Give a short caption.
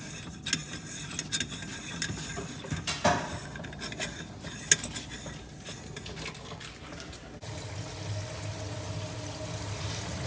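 Plumbing hardware handled under a kitchen sink.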